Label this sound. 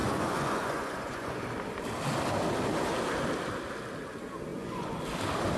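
sea waves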